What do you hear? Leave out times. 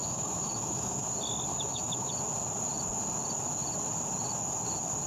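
Insects trilling in a marsh: a continuous high-pitched drone.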